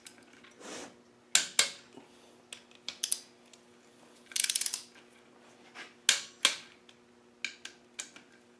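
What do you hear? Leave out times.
Ratchet wrench clicking in short bursts, some in quick runs, as the cover bolts of a transfer case are tightened down. A steady low hum runs underneath.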